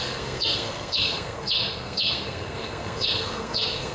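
Short high chirps from a small animal, repeated evenly about twice a second, each note sliding slightly down in pitch, over a faint steady outdoor hiss.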